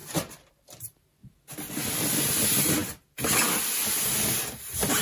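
Polystyrene foam packing blocks rubbing and scraping against each other as they are handled and pulled apart: a few light handling noises, then three long scraping rubs of about a second and a half each.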